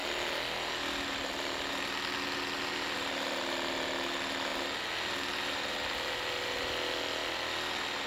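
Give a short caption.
SKIL SW1E3475CA 20V brushless cordless reciprocating saw running steadily under load, its blade sawing through a log: a continuous high motor whine over the noise of the cut, without a break.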